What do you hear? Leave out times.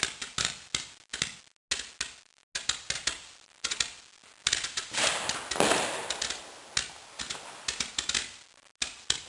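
New Year's Eve fireworks: rockets and firecrackers popping and banging in quick, irregular succession.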